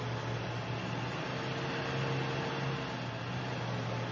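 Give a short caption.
Toyota Hilux pickup's engine held at high revs.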